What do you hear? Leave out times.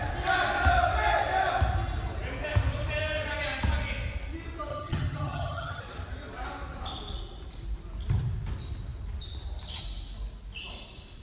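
A basketball bouncing on a gym floor during play, with players' voices calling out, echoing in a large hall.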